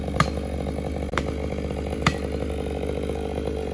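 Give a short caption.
Chainsaw cutting into the base of a large standing cottonwood during tree felling.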